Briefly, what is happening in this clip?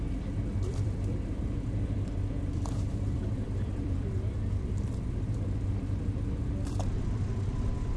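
An engine running steadily with an even hum.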